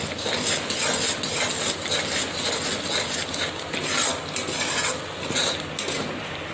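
Metal spatula stirring and scraping a thick milk, sugar and grated coconut mixture in a metal kadhai, with irregular scrapes against the pan and a couple of sharper clicks in the second half.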